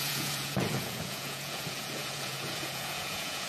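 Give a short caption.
Fireworks going off.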